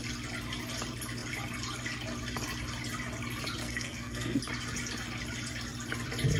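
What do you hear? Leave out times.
Aquarium filter running, a steady trickle of falling water with a faint low hum underneath.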